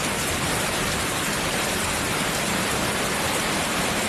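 Heavy rain pouring down and floodwater rushing through a flooded street in a flash flood: a steady, loud, even hiss.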